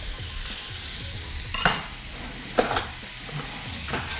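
Chopped onion, celery and garlic sizzling as they fry in butter and Maltese sausage fat in a pot, stirred with a utensil that knocks against the pot about two, three and four seconds in.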